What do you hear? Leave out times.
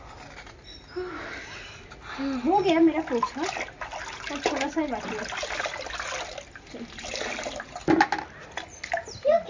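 A wet floor cloth wiped by hand across a concrete floor: faint, scattered swishes and taps.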